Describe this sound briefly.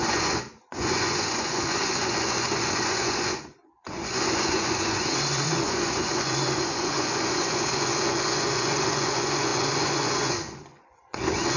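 Electric countertop blender running, chopping bitter melon with sugar and water into juice.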